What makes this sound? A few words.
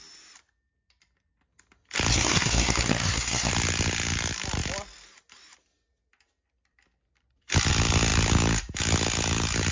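impact wrench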